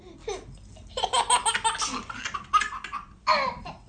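A baby laughing in several short bursts with quieter gaps between.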